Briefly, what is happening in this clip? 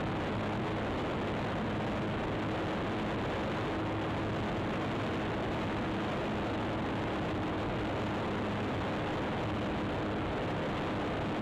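Motor and propeller of a radio-controlled float Cessna 182 model in flight, heard loud and close from the onboard camera, a steady drone over a rush of noise.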